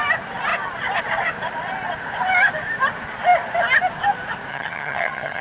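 A busload of people laughing, many voices at once, on a lo-fi cassette recording made on the bus.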